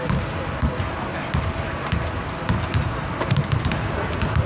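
Several basketballs bouncing on a hardwood court: about ten sharp thuds at irregular intervals, from more than one ball.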